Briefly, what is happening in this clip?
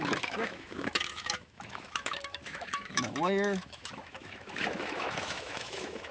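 Wading and splashing in shallow marsh water in rubber-booted waders, with water sloshing and dripping as a trap is hauled up out of a beaver run on a long stick.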